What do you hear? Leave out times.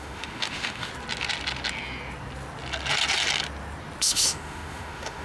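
Fluffy long-haired tabby cat meowing again and again in short, varied calls, some falling in pitch. A few brief loud rustles stand out among the calls.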